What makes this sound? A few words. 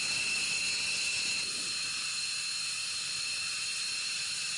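jet engine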